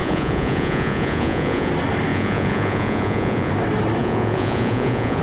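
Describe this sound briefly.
Vintage 1930s R1-9 subway train running.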